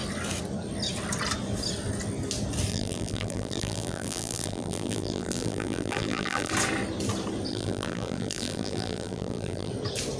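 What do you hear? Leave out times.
Aluminium cooking pots and basins clinking against each other, with water splashing, as dishes are washed by hand; the clinks come at irregular moments.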